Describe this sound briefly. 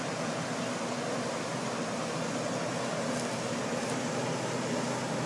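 Laverda combine harvester running steadily while cutting and threshing barley, engine and threshing machinery together with a constant low hum, growing gradually louder as it comes closer.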